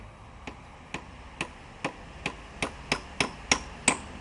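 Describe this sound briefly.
A child hammering a nail into a wooden shingle board with a claw hammer.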